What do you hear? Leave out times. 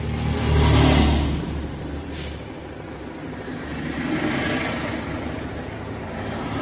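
Motor traffic going by: three swells of engine rumble and road noise that rise and fade.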